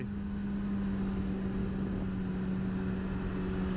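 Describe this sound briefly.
Kawasaki ZX-6R inline-four engine running at a steady cruise.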